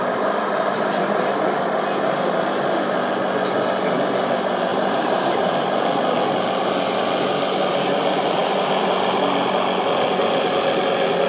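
Large radio-controlled model tank driving along, giving a steady engine-like running sound.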